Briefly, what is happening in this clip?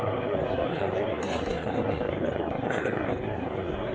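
Steady wash of sea water lapping and surging against the rocks of a seawall. A short, faint, falling chirp, likely from a bird, comes several times over it.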